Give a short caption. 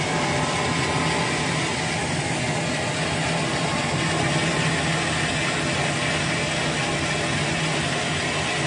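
Band sawmill running steadily, with the machinery rattling as a large teak log is pushed along its carriage.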